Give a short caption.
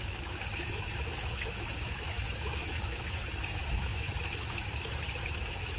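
Small garden waterfall spilling from a stone ledge into a rock-edged pond: a steady trickle and splash of falling water.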